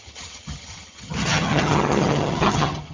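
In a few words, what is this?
sliding door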